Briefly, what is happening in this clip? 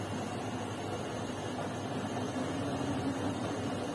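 Metal lathe running with a motorcycle clutch pressure plate spinning in its chuck, a steady mechanical hum.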